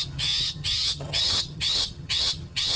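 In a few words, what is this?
shrike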